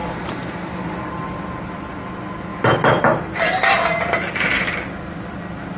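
Metal spoon knocking and scraping against a metal cooking pot as chicken pieces are mixed into the masala. A cluster of clinks and knocks starts about three seconds in and lasts a couple of seconds, with a short metallic ring among them.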